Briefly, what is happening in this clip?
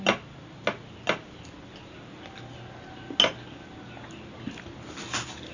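Metal spoon clinking and scraping against a plate in separate sharp clicks while eating.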